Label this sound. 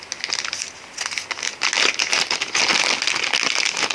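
plastic bag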